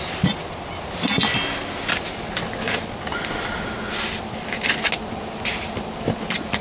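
Light clicks and clinks of an eating utensil against a plate as pancakes and eggs are eaten, with a louder clatter about one and a half seconds in.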